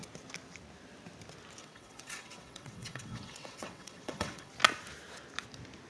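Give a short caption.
Dogs' claws clicking and pattering on a tile floor as puppies scramble around an adult dog.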